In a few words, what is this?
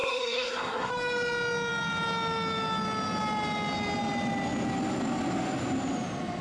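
fire engine siren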